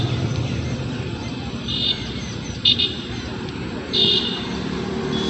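A bird giving short high chirps, three of them about a second apart, the middle one loudest, over a low steady background rumble.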